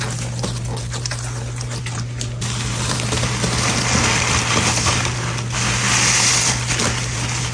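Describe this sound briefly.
Two soapy horse sponges squeezed and kneaded by gloved hands in a basin of foaming cleaner: wet squishing and fizzing, crackling lather in irregular bursts.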